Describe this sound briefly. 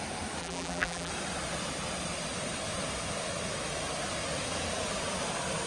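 Small river waterfall pouring into a pool: a steady rush of falling water that grows gradually louder as it is approached.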